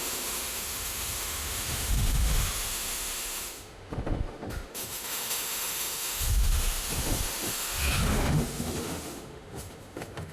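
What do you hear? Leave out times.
Loud steady hissing noise, broken by a few short gaps.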